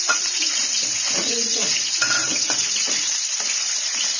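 Ground pork sizzling in hot oil in a wok, with the spatula scraping and clicking against the pan as the meat is stirred.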